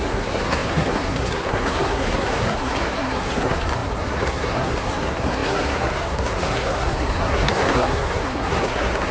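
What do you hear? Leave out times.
Steady rushing of running water, like a stream, swelling slightly now and then.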